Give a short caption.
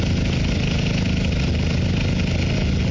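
An engine running steadily at one constant speed, loud and close, with no revving.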